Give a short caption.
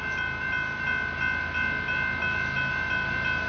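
Grade-crossing warning bell ringing steadily while an approaching diesel-hauled freight train grows louder.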